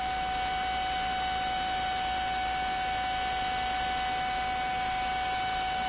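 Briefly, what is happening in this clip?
A steady, unchanging high tone with fainter overtones above it, over a soft hiss.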